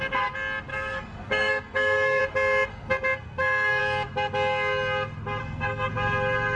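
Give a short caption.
Vehicle horns honking over and over, several sounding at once in long and short blasts, as a line of pickup trucks drives past. The trucks' engines run underneath.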